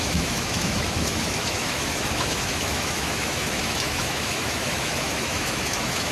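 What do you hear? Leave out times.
Heavy thunderstorm rain pouring steadily onto pavement, cars and a flooded street.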